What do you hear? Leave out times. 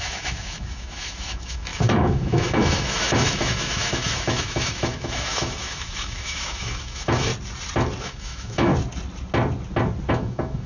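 Paper towel and tape rustling and tearing by hand over a bare engine.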